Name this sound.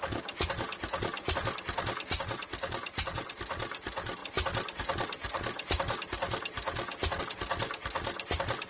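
stationary engine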